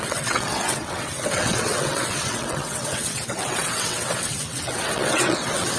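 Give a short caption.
Hands crumbling lumps of grainy red dirt, with sharp crackles and grains pattering onto the wet tub bottom.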